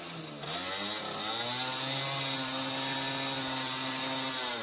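Simson two-stroke moped engine revved hard and held at high revs while the rear tyre spins against a wooden plank in a burnout, with a steady hiss over the engine note. The revs climb about a second in and drop off just before the end.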